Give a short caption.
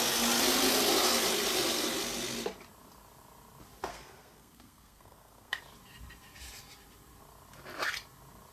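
Model train running on a curved track: the small electric motor whirs steadily under the clatter of wheels on rail, with a low hum that comes and goes.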